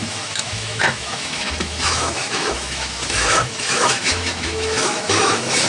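Steel spatula stirring and scraping thick spiced masala paste with ghee around a wok, over a light sizzle of frying. There is one sharp clack about a second in.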